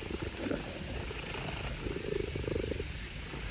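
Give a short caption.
Steady, unbroken high-pitched drone of an insect chorus.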